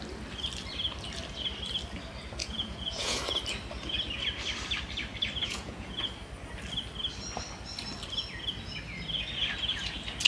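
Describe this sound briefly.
Eating by hand from a steel plate: fingers mixing wet, water-soaked rice, chewing, and scattered sharp clicks.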